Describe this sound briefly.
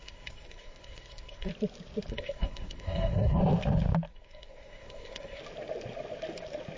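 Water sound picked up underwater by a GoPro in its waterproof housing: two loud spells of bubbling and gurgling.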